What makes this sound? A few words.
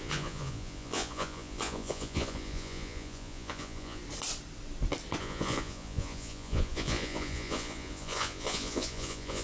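plastic wrapper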